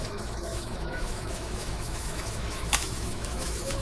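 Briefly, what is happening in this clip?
A hand pressing and smoothing damp semolina dough into a metal baking tin: soft rustling and patting.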